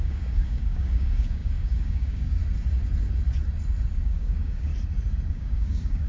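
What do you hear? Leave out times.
Low, steady rumble.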